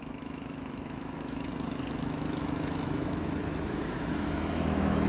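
A vehicle running steadily and growing gradually louder as it draws closer, with a low engine-like hum that strengthens near the end.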